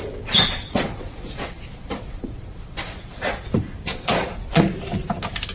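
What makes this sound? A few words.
ratchet wrench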